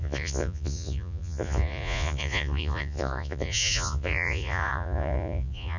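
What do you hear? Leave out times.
A young woman whispering close to the microphone, broken by short sharp clicks, over a steady low hum.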